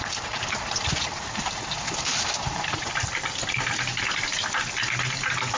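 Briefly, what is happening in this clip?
Egg chicken roll slices frying in oil in a pan over a low flame, the oil sizzling with a steady hiss and many small irregular crackles and pops.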